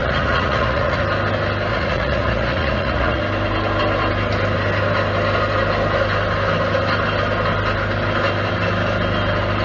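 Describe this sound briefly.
CAT 340OS electric oyster shucking machine running steadily with a low, even hum while oysters are worked against its shucking tip.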